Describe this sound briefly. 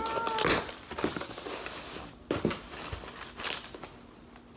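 A cardboard shipping box being cut open with a box cutter: packing tape slicing and tearing and cardboard flaps rustling, broken by several sharp clicks and knocks.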